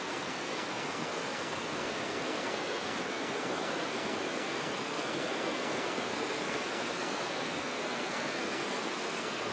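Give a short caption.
Mountain stream rushing over rocks in a gorge.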